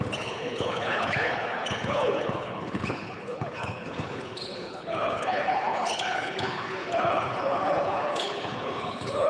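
A basketball being dribbled on a hardwood gym floor during a game, with repeated sharp bounces amid players and spectators calling out.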